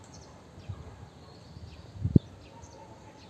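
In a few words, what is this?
rooster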